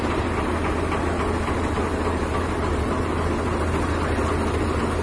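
Diesel tractor engines running steadily with an even low hum.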